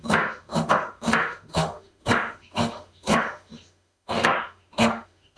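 Kitchen knife slicing a red onion thinly on a wooden cutting board: each stroke a crisp cut through the onion ending in a knock of the blade on the board, about two strokes a second, with a short break a little past the middle.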